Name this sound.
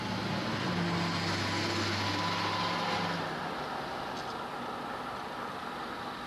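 vehicle engine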